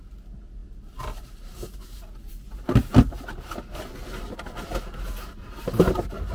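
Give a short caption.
Cardboard box and packaging being handled: rustling and scraping.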